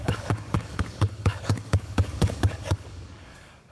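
Two basketballs dribbled hard and fast together on a hardwood gym floor, both balls striking at the same moment in a steady rhythm of about four bounces a second. The bouncing stops about three seconds in.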